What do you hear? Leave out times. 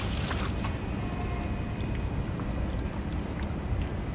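Sea water sloshing against shoreline rocks in a steady low rush.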